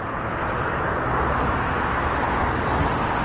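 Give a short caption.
CFM LEAP-1B jet engines of a Boeing 737 MAX 8 on approach with the gear down: a continuous rushing jet noise.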